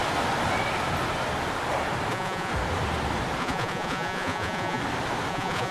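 Steady, even running noise of the model trains moving on an indoor display layout.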